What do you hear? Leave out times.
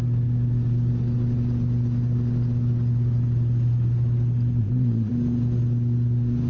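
Cabin sound of an ATR 42-600 turboprop taking off: its Pratt & Whitney PW127 engines and six-blade propellers spool up to takeoff power.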